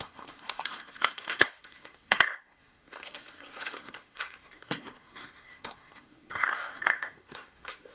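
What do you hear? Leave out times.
A small cardboard box and its clear plastic insert tray being handled and unpacked.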